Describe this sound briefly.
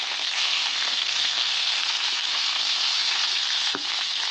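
Pieces of mamushi (Japanese pit viper) and sliced garlic frying in shallow oil in a frying pan.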